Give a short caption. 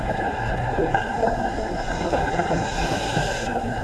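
Underwater sound through a camera housing: a steady muffled rumble.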